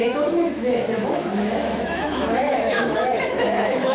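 Speech only: voices talking in a room, overlapping like chatter.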